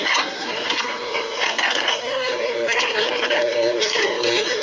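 Small birds chirping and twittering in short, scattered calls, over a steady low hum that sets in early and thickens about halfway through.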